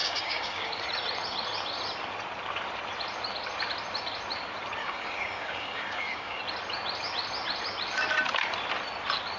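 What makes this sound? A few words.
birds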